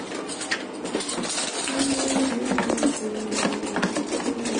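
Steel spoons and cutlery clinking and rattling in a metal cutlery rack as a small spoon is picked out, a string of sharp clinks.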